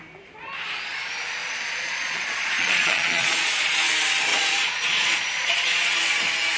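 An electric power tool starts up about half a second in, its whine rising as the motor spins up, then runs steadily with a harsh hissing grind that grows louder about two and a half seconds in.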